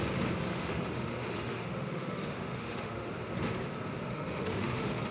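Steady engine hum and road noise of a bus under way, heard from inside the cabin at the front.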